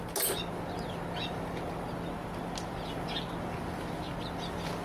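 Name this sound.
shears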